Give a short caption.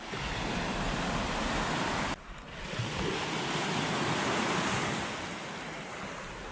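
Surf washing up a beach, with wind buffeting the microphone.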